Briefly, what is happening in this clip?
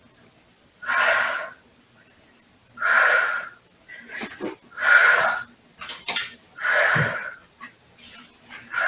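A woman's breathing during single-leg glute bridge repetitions.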